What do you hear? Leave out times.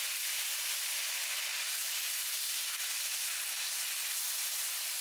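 Palm sugar and chopped garlic sizzling in hot oil in a wok as the sugar melts and is stirred.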